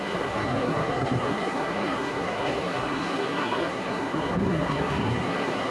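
Electric train at a station platform: a steady rumble with a thin steady whine, and a single knock about four and a half seconds in.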